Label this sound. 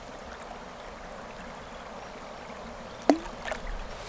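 water plop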